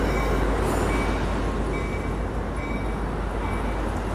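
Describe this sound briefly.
The bilevel passenger cars of an Amtrak San Joaquin train rolling slowly past along the platform, a steady rumble of wheels on rail that grows gradually quieter as the train slows.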